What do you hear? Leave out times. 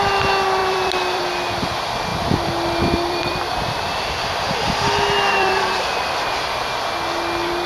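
Electric motor and propeller of an E-flite Carbon-Z model plane flying overhead: a steady whine that glides up and down in pitch as the plane manoeuvres and passes.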